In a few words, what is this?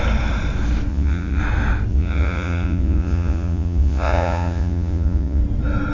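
breathing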